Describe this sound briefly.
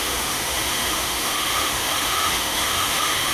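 Road bike tyres spinning fast on indoor rollers: a steady whirring hiss with a few faint steady tones, holding level throughout a hard effort.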